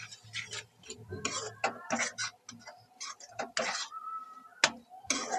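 Metal spatula scraping and tapping against a steel kadhai while stirring a thick masala: a run of faint, irregular clicks and scrapes.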